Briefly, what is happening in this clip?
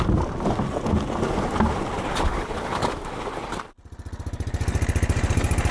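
Light knocks and rattles of gear being handled on an ATV's wire cargo basket.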